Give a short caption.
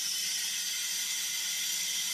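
GWR Hall class steam locomotive standing in steam.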